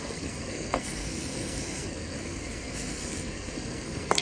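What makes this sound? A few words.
spray can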